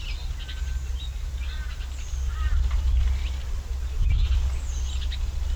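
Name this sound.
bird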